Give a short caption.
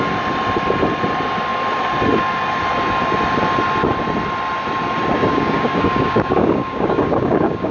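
Rubber-tyred land train's tractor unit driving along a wooden pier deck.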